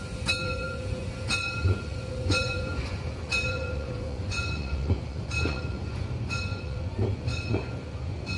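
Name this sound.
locomotive bell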